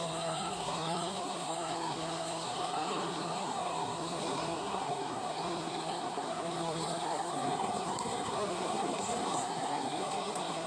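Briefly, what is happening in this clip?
John Deere 5045D tractor's three-cylinder diesel engine running steadily under load as it pulls through wet paddy mud on half cage wheels.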